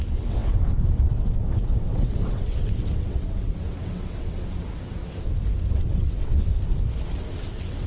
Liwa - Abu Dhabi - United Arab Emirates - Wind and dry vegatation - Liwa, Abu Dhabi
Recording of a very dry and windswept bush on the top of a sand dune in Liwa, Abu Dhabi, United Arab Emirates. I'm not sure if this is the precise location but it was close by.
2 September